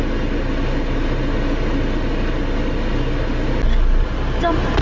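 Steady rumble of a moving car heard from inside the cabin, engine and rough-road noise, with a louder stretch about four seconds in and one sharp knock near the end.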